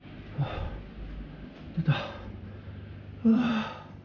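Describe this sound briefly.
A person's breath sounds.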